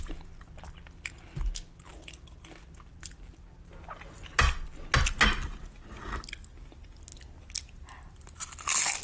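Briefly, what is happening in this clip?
Tortilla chips (nachos) being bitten and chewed close to the microphone: crisp, crackly crunching.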